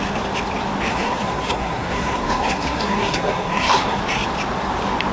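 A carving knife taking small paring cuts on a nectarine-wood fork: faint, scattered ticks and scrapes, with one sharper click about three and a half seconds in.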